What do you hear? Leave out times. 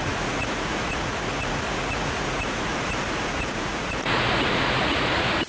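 Software-defined radio audio in USB mode from an Inmarsat L-band satellite downlink.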